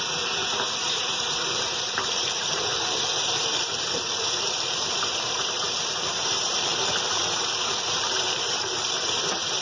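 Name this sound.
water faucet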